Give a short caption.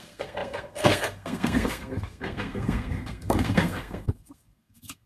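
Handling noise as a watercolour paper pad's packaging is opened.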